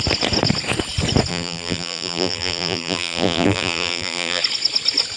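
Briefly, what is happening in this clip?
Muddy water sloshing and splashing around a person wading waist-deep and working a hand landing net.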